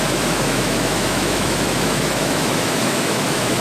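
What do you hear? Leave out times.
Whitewater of the Linville River at Linville Falls rushing through a narrow rock chute, a steady, loud rush of falling water.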